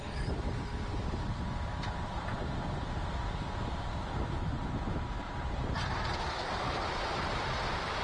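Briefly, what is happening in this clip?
Concrete mixer truck discharging its load.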